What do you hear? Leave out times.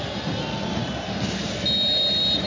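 Steady stadium crowd noise from the football ground, a low even murmur.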